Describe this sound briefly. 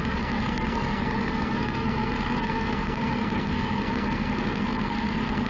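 Motorcycle engine running at a steady cruise, heard from a camera mounted on the bike, with a constant, even drone.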